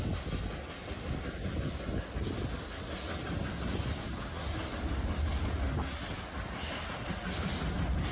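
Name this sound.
steam locomotive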